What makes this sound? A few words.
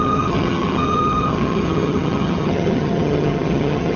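backhoe loader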